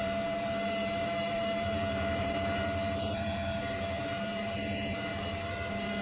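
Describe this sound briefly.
Steady hum with several constant tones over a faint even hiss, unchanging throughout.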